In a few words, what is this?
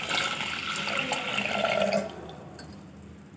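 pouring water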